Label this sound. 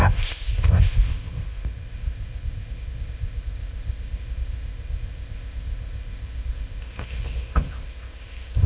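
boat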